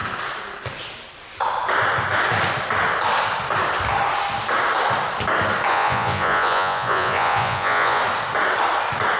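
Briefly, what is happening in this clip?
Table tennis ball struck back and forth in a long rally.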